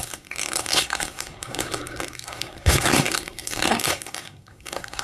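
A foil trading-card pack wrapper being torn open and crinkled in the hands: a dense, crackling rustle, loudest about three seconds in.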